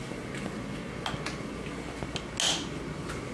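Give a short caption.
Steady hum of a room air-conditioning unit.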